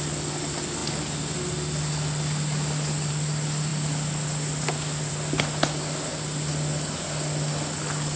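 Steady, faint, high-pitched insect chirring, like crickets in the woods. A few light clicks and taps come about five seconds in and again near the end, as gear is handled in a metal climbing treestand.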